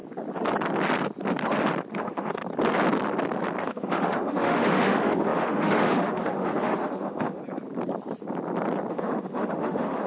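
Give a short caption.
Wind gusting on the microphone: a loud rushing noise that swells and dips irregularly.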